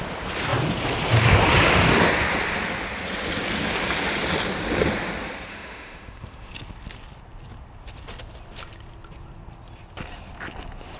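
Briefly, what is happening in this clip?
Footsteps crunching on shingle pebbles, many short sharp crunches, over wind on the microphone and small waves washing on the shore.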